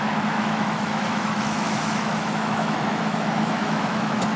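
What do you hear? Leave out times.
Tow truck engine running steadily with an even low hum.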